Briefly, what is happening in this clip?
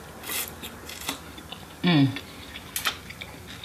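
Crisp crunching and clicking from eating Chinese takeout close to the microphone: a handful of sharp, separate crunches.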